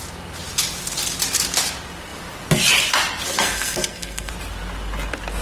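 Paper sticker sheets being handled, a stack of planner stickers rubbing and rustling, with a scatter of short, light clicks and taps as the stack is squared up and laid down.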